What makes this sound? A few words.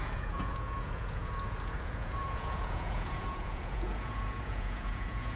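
backup alarm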